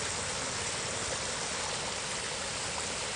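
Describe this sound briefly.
Floodwater running steadily over the eroded edge of a bank and through the shallows.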